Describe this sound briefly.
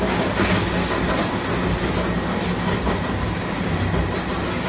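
Sani-Tech 20 HP auger compactor running, its screw auger turning through cardboard in the hopper: a steady mechanical hum and rumble with scattered sharp cracks as the cardboard is crushed.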